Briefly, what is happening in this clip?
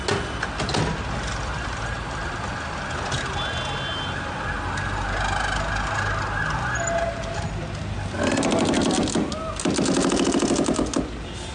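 City street traffic with a few sharp clicks.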